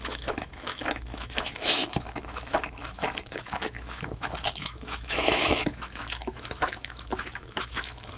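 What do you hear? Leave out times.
Close-miked chewing and crunching of spicy mixed noodles with young-radish and chive kimchi, dense wet mouth clicks throughout.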